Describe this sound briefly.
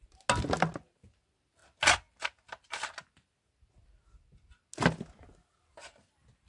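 Hand digging in dry, stony earth: a steel shovel scraping and striking into soil and gravel.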